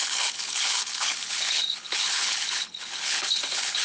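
Soft white wrapping paper rustling and crinkling in a run of short bursts with brief pauses, as hands pull off the tape and unfold it by hand.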